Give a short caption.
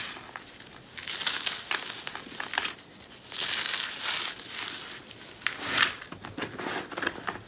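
Hands crushing and squeezing dried cornstarch chunks and powder.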